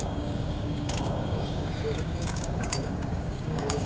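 Several sharp camera shutter clicks, spaced irregularly, as a posed group photo is taken, over a steady outdoor background hum.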